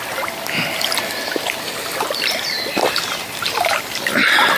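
Water dripping and trickling while a wet carp is handled and turned over, with small scattered knocks and a louder knock about three seconds in.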